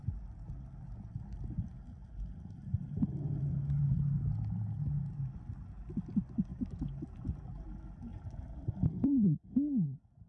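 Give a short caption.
Water moving around a camera held underwater: a low, muffled rumbling slosh that swells and fades.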